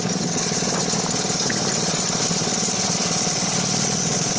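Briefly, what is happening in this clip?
Small minibike engine running steadily at speed, a continuous drone with a high hiss over it.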